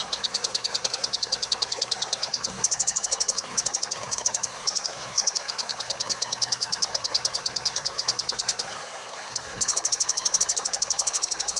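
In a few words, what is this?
nuthatch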